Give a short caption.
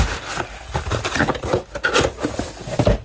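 Plastic packaging crinkling and rustling as items are handled and moved about, with scattered light knocks.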